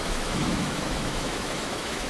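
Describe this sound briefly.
Thunderstorm.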